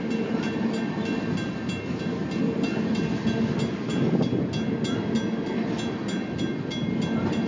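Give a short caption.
Freight cars of a BNSF local rolling past at a grade crossing.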